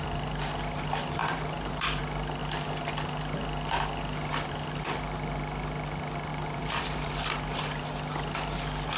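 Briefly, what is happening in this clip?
Irregular sharp clicks and light knocks from a Mercedes-Benz W202 automatic gear-selector assembly being handled and fitted together by hand, over a steady low hum.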